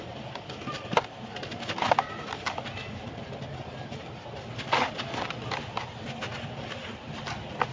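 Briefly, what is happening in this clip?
Dry, stony sand-mud and cement lumps crushed by hand, crackling and grating, with handfuls of grit and dust pouring down into a container in several short rushes.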